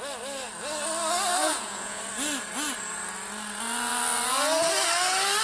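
Small two-stroke nitro engines of radio-controlled trucks, one blipping its throttle in quick rev-ups and drops over a steadier idle. Near the end one revs up long and loud, with a sharp knock at the peak.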